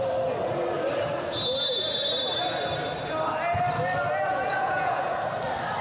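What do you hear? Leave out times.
Volleyball rally in a gymnasium: the ball is struck again and again on serve, digs and hits, with players' and spectators' shouting and calling throughout.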